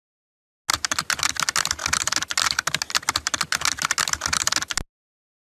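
Fast computer-keyboard typing: a dense, irregular run of key clicks that starts about a second in and stops abruptly about five seconds in.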